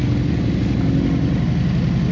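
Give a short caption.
Harley-Davidson Road Glide's V-twin engine running steadily at low speed under the rider.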